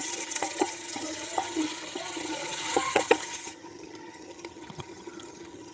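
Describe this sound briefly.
Onions frying in oil in a clay handi, sizzling while a wooden spatula stirs them and knocks against the pot.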